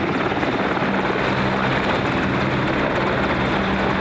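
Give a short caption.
Royal Navy Merlin helicopter hovering low: a loud, steady rush of rotor and turbine noise with a low, even hum that does not let up.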